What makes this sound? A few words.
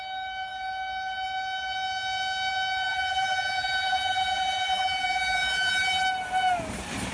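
passenger train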